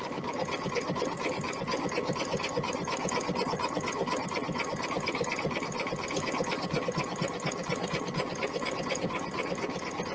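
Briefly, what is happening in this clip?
Computerized embroidery machine stitching out a design, a steady run of rapid needle strokes with a constant hum.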